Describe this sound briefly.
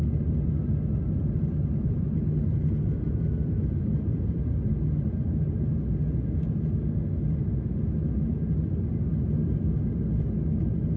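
Jet airliner's takeoff roll heard from inside the cabin.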